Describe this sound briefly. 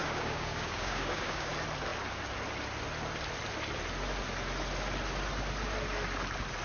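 UAZ Patriot engine running at low speed, its note shifting a few times, with muddy water sloshing and splashing under the tyres as it drives through a flooded rut.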